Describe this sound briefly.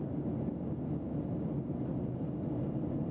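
Cabin noise of a Boeing 737-300 in flight, heard from a seat beside its CFM56 turbofan engine: a steady rush of engine and airflow with a constant low hum.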